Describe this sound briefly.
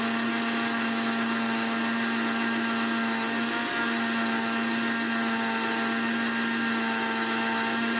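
Electric mixer grinder running steadily at full speed, grinding dry biscuits into powder in its steel jar.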